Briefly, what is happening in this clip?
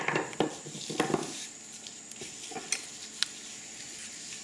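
Kitchen prep clatter on a wooden cutting board.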